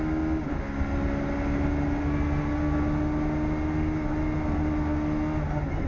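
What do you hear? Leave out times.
Onboard sound of a Legends race car's motorcycle-derived four-cylinder engine at racing revs.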